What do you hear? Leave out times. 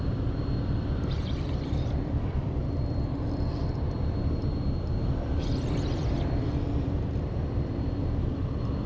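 Steady low engine drone with a constant hum, with three brief higher swishes over it.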